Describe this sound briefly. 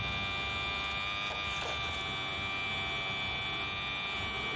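Electric-driven hydraulic pump of an RC model O&K RH6 excavator whining steadily, its pitch dipping and rising a few times as the boom and bucket work under load. A few light knocks come from the bucket.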